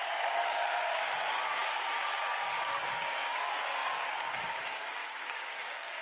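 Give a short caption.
Studio audience applauding.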